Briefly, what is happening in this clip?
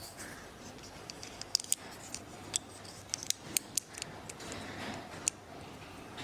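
Scattered light clicks and taps of small hard parts being handled, irregular rather than rhythmic.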